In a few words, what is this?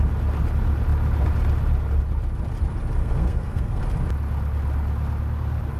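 aircraft engine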